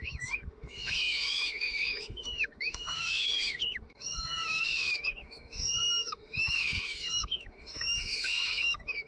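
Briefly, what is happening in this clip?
Peregrine falcon chicks giving high begging calls over and over, one call straight after another, while being fed prey, with a few dull thumps from the feeding.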